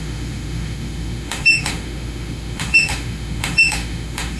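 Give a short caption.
Buttons pressed over and over on a smart ceiling fan's remote control.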